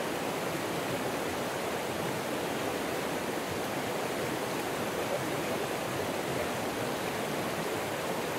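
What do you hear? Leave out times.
Steady, even rush of a river running high in flood, with no breaks or separate splashes.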